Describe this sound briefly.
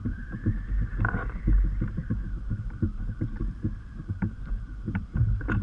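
Water lapping and slapping against a plastic kayak hull in a dense patter of small knocks.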